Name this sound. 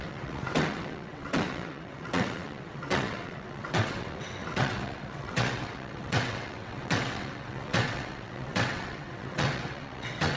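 forging hammer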